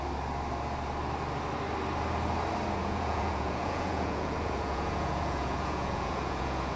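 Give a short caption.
Mercedes-Benz O302 coach's rear-mounted diesel engine idling steadily, with no revving; its mechanics are described as in perfect condition.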